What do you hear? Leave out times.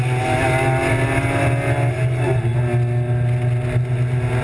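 Racing BMW E36 325's 2.5-litre M50 inline-six running hard at track speed, heard from inside the cabin over a steady low drone. The engine note climbs in pitch and drops back several times as it is shifted through the gears.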